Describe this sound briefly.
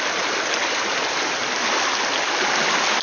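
Steady rushing of a flowing river, with a few light ticks.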